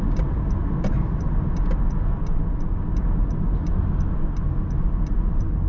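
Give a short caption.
Inside-the-cabin road noise of a car driving through city traffic: a steady low rumble of engine and tyres.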